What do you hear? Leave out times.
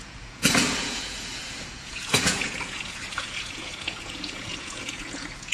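Pneumatic liquid filling machine cycling. There are two sudden sharp hisses of compressed air.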